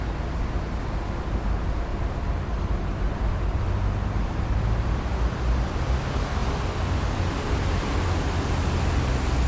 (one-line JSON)
{"title": "Parque Trianon - Tenente Siqueira Campos - Rua Peixoto Gomide, 949 - Cerqueira César, São Paulo - SP, 01409-001 - Ponte do Parque Trianon", "date": "2019-04-25 12:00:00", "description": "O áudio da paisagem sonora foi gravado na começo da ponte dentro do Parque Trianon, em São Paulo - SP, Brasil, no dia 25 de abril de 2019, às 12:00pm, o clima estava ensolarado e com pouca ventania, nesse horário estava começando o movimento dos transeuntes de São Paulo na hora do almoço. Foi utilizado o gravador Tascam DR-40 para a captação do áudio.\nAudio; Paisagem Sonora; Ambientação;Parque Trianon", "latitude": "-23.56", "longitude": "-46.66", "altitude": "831", "timezone": "America/Sao_Paulo"}